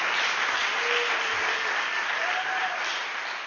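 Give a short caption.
Audience applauding in a recital hall, with a few short calls rising over it.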